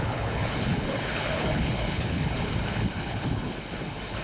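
Live-steam 7¼-inch gauge model of an RhB G 4/5 locomotive running on a test stand, its driving wheels turning freely in the air, with a steady loud hiss of steam escaping beneath it.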